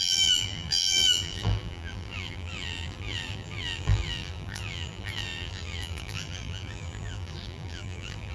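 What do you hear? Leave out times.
Small birds chirping continually over a steady low outdoor rumble.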